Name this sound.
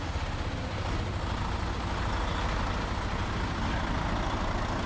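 truck engine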